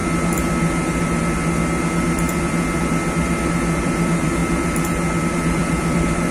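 Steady background hum and hiss with a few faint steady tones, unchanging throughout.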